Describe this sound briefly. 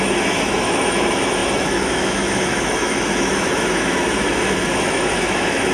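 Steady jet turbine noise from a parked C-5M Super Galaxy: an even rushing hiss with a thin high whine on top.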